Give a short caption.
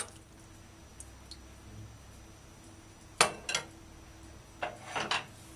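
A metal spoon scraping and clinking against a stainless steel saucepan and a ceramic plate as stew is spooned out. The sounds come in short, separate strokes with quiet pauses between them.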